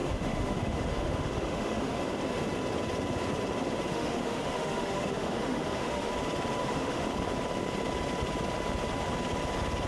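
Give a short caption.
OH-58 Kiowa helicopters running, their turbine engines and rotors making a steady, even drone.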